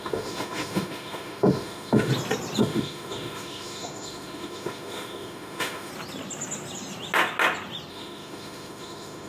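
A child's plastic toy bat striking: two sharp knocks in quick succession about two-thirds of the way in, with a few softer knocks earlier. Birds chirp faintly in the background.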